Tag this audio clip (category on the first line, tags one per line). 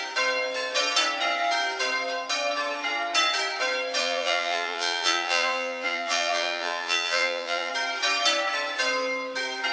Soundscapes > Urban
outdoor
field-recording
church
ringing
bells